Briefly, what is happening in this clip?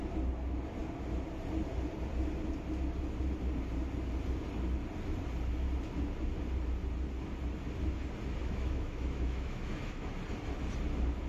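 An MTR Island Line M-Train, a metro electric multiple unit, running through a tunnel, heard from inside the carriage as steady loud running noise.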